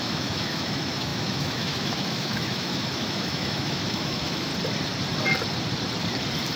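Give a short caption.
Fish frying in oil in a wok over a wood fire: a steady sizzle with a few scattered small pops.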